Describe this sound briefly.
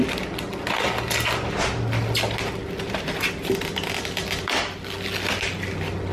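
Plastic cling wrap being pulled off its roll, torn and crinkled as it is stretched and pressed down over a glass mixing bowl, giving many irregular crackles with light knocks against the bowl.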